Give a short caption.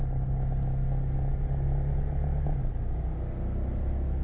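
BMW R 1200 GS motorcycle's boxer-twin engine pulling steadily under constant wind and road rumble, heard onboard.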